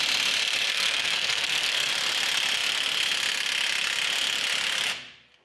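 Cordless impact wrench hammering steadily on a leaf-spring U-bolt nut under the truck's rear axle, then cutting off suddenly about five seconds in. It is loud.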